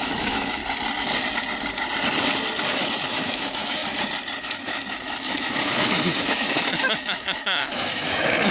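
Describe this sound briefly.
Reel push mower, mounted as a bicycle's front wheel, rolling along with its cylinder blades spinning in a steady mechanical whir.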